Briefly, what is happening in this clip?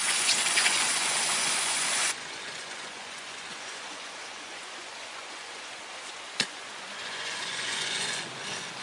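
Forge blower driving air into a charcoal hearth fire, a loud steady hissing rush.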